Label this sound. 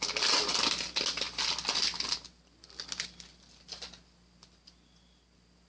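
card pack wrapper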